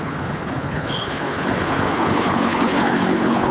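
Tour bus's diesel engine running as the bus rolls slowly toward the listener, getting louder about halfway through.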